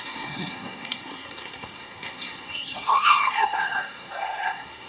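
Two high-pitched whining cries about three seconds in: the first wavers and slides downward, the second is shorter.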